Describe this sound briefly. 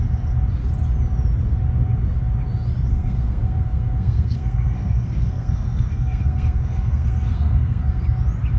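Outdoor ambience dominated by a steady low rumble with a constant faint hum.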